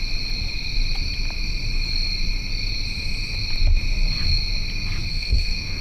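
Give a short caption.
Steady, unbroken high-pitched chorus of insects such as crickets, with a low rumble and a few light knocks underneath.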